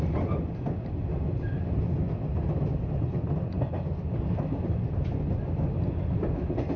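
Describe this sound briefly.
415 series electric multiple unit running along the track, heard from the driving cab of the leading car: a steady rumble of wheels on rail with scattered clicks and knocks.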